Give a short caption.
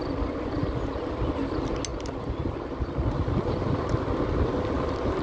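Riding noise from an electric bike: wind rumbling on the microphone and tyres rolling on asphalt, with a steady motor hum underneath.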